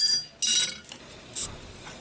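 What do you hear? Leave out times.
Pieces of steel clinking against a flat steel plate as they are set down and shifted, each clink with a short metallic ring.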